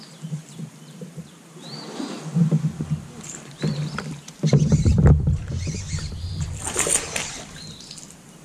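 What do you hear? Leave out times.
Handling noise in a fishing kayak.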